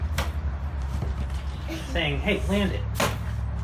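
A mandrill slapping the glass window of its zoo enclosure: a faint knock just after the start and a sharp, louder one about three seconds in, over a steady low rumble.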